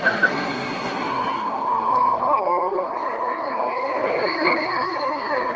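Radio-controlled scale model vehicle running, with a steady whine from its drive over a hall's background noise. There are two sharp knocks near the start and a few short tones about halfway through.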